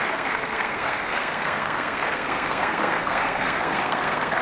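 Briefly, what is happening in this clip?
Audience applauding steadily after an orchestral piece.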